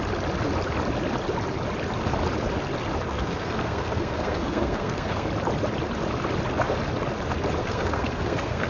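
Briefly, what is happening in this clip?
Mountain stream pouring in a small cascade between boulders into a rock pool: a steady rush and splash of water.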